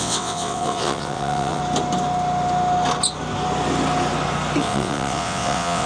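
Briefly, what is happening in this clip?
Japa 365 firewood processor running on its Honda iGX700 V-twin engine, with a steady whine under repeated cracks and knocks as logs are split and pieces drop onto the conveyor.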